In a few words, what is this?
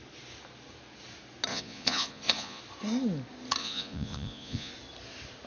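spoon and dish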